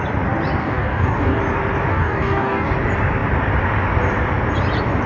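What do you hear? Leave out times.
Small birds chirping in short, scattered calls over a steady background hiss of outdoor noise.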